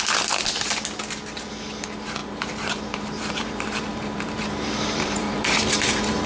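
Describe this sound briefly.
Trading-card pack wrapper crinkling and cards rustling and clicking as they are handled and flipped through by hand, in scattered bouts, over a faint steady hum.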